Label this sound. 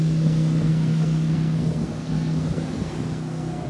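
motorboat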